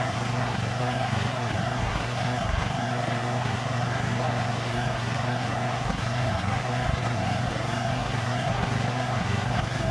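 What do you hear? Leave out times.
Craftsman 20 hp lawn tractor engine running steadily with its shroud off.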